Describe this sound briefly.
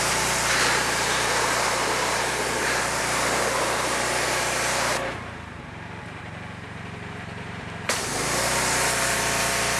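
Pressure washer running steadily, its high-pressure spray hissing against a transmission casing to clean off dirt.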